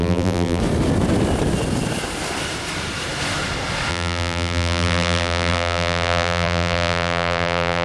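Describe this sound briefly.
Airbus A320-232 jet engines (IAE V2500) on the landing rollout: a faint whine.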